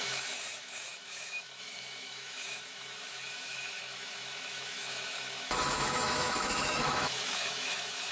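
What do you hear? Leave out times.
Wood lathe running with a steady hum while a hand-held turning tool cuts the spinning wooden piece: light, broken scraping.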